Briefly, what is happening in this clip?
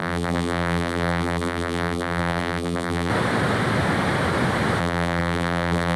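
Rushing white water of river rapids over rocks, a steady noise with no breaks.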